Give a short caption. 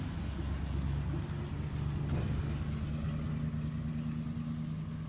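The 6.0-litre gas V8 of a 1984 Chevrolet Blue Bird school bus running, its pitch stepping up and down as it revs.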